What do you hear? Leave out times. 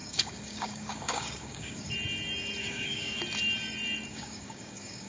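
Crickets or similar insects chirring steadily in a high, continuous pitch at the water's edge.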